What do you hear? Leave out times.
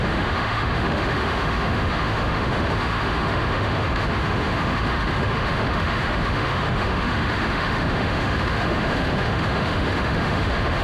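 BMW F800ST motorcycle riding at road speed, its parallel-twin engine running under loud, steady wind and road noise on a low-mounted camera's microphone.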